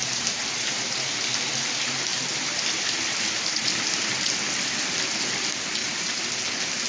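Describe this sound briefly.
Steady rain falling onto a flooded cement yard floor, the drops splashing into the standing water as a dense, even patter of small ticks.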